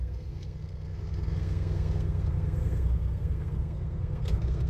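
Mini excavator's diesel engine running steadily under digging load, heard from the operator's seat, growing a little louder about a second in.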